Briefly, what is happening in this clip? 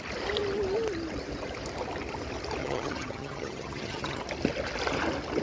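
Shallow, rocky river running steadily over stones, an even rush of water.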